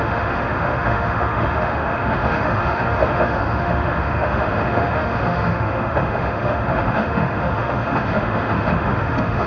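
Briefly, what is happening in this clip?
Trains running past on the rails.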